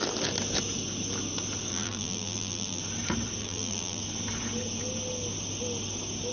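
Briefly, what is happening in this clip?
Steady, high-pitched insect chorus.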